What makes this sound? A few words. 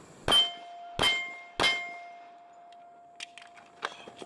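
gunshot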